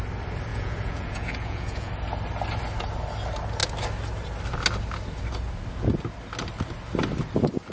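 Small plastic clicks and knocks as a pickup's centre console lid hinge is handled and clipped into place, with a steady low rumble underneath that stops about five and a half seconds in. A few louder knocks come near the end.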